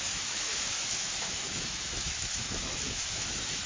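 Wind blowing on the microphone, with a low, uneven rumble of buffeting under a steady hiss.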